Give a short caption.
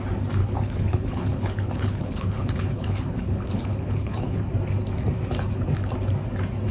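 A Cavalier King Charles spaniel and a Shih Tzu chewing and licking up chopped boiled eggs and ham from plates, with many small wet smacks and clicks. A steady low hum runs underneath.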